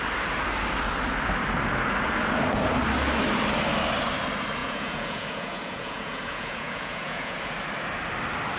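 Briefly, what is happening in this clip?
A road vehicle driving past.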